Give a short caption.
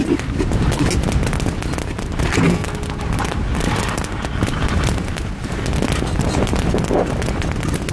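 Wood campfire burning with frequent sharp crackles and pops, over a rushing noise from the flames that swells and fades.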